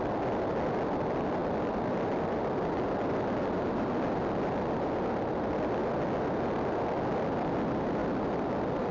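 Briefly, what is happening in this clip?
Loud, steady rush of air and buffeting on the onboard camera of a SkyCruise 2400 RC plane in flight, an even roar with no clear pitch that holds throughout.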